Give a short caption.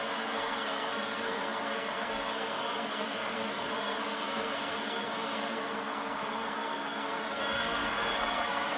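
Heat gun running steadily, its fan motor blowing hot air into an exhaust header pipe with a hum and hiss.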